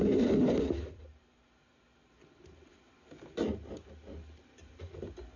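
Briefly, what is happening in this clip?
Handling noise of a recording device being moved about and covered: irregular knocks, sharp clicks and scraping rubs.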